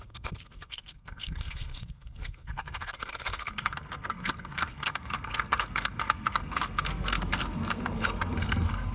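Light metallic clicking and rattling: a few scattered clicks, then a quick, even run of clicks from about two and a half seconds in that stops shortly before the end, over a low hum.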